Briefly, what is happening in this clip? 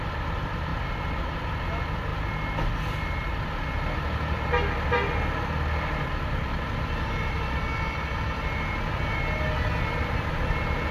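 Coach bus's diesel engine running as the bus pulls out of its bay, with a steady low rumble and a whine.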